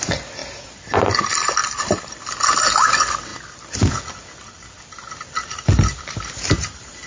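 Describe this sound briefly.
Close-miked wiping and scrubbing: a few separate taps and clicks.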